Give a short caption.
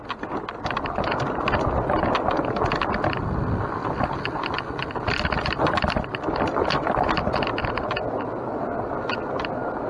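Mountain bike rolling over a dirt trail: steady tyre noise with the chain and bike rattling and clattering over bumps, rougher in several patches.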